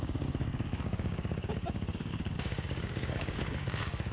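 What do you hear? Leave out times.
Dirt bike engine running and being revved on a trail, its pitch rising and falling with the throttle.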